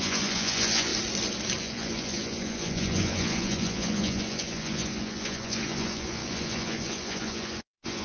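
Hot oil sizzling and crackling steadily around breadcrumb-coated potato and vegetable patties shallow-frying in a non-stick frying pan. The sound cuts out for an instant near the end.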